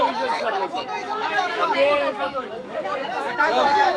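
Several people talking over one another at once: overlapping chatter of mixed voices, with no other sound standing out.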